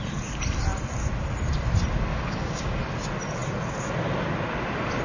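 A whale's blow heard across the water: a breathy whoosh of exhaled air swelling about a half to one and a half seconds in, over a steady low rush of wind and sea.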